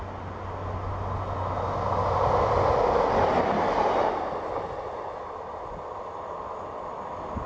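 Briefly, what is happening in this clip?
A CrossCountry Voyager diesel-electric multiple unit passes at speed, its engine drone and wheel-on-rail noise swelling to a peak.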